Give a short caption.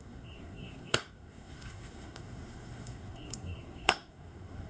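Pressure flaking a Texas tab chert preform with a copper-tipped flaker.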